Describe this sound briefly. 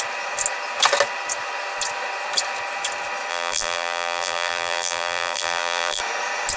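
Double-edge safety razor (Merkur 34C with an Astra blade) scraping through a week's stubble on lathered skin.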